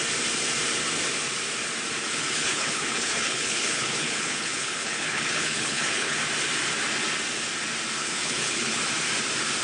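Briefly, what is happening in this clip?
Mikron VCE800ProX CNC vertical machining centre milling metal.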